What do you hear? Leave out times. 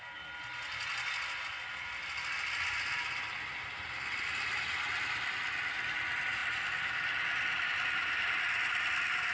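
HO-scale model diesel locomotive fitted with a SoundTraxx Tsunami2 sound decoder, running past close by.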